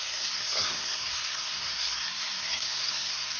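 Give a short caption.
Shredded cabbage and potatoes sizzling steadily in a frying pan on the gas flame, with a few soft knocks against the pan.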